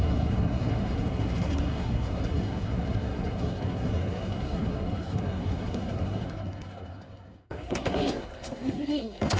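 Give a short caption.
Engine and road noise of a moving vehicle heard from inside its cab: a steady low rumble.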